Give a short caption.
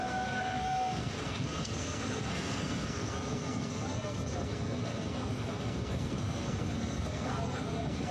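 Passenger train running, its wheels and carriage rumbling steadily as heard from an open doorway.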